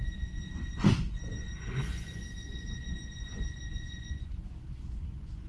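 Regional train running, heard from inside the carriage: a steady low rumble with a high steady whine that stops about four seconds in. A sharp knock about half a second in is the loudest sound, with fainter knocks after it.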